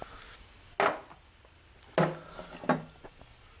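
A few sharp knocks and clunks, about a second apart, as a metal hip flask and small objects are handled and set down on a wooden shelf.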